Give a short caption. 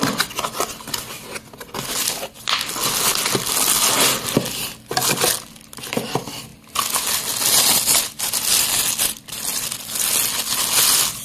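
Clear plastic bag crinkling and rustling as a small bilge pump is unwrapped from it, with many sharp crackles and light knocks along the way.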